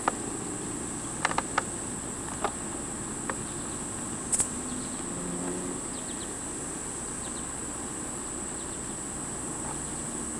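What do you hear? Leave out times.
Insects trilling steadily at a high pitch, with a dozen or so short sharp clicks scattered through.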